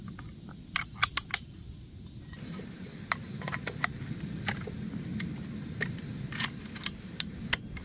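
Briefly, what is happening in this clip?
Metal camping gear clinking and jangling as it is handled, with scattered sharp clicks.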